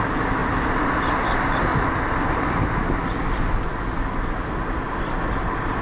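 Steady rumble and hiss of a car driving along a road, heard from inside the moving car: tyre, engine and wind noise.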